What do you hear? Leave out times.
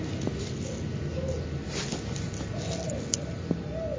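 A pigeon cooing.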